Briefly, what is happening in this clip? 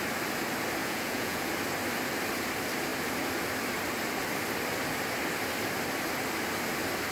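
Heavy rain pouring steadily onto leafy trees and palm fronds, an even, unbroken downpour.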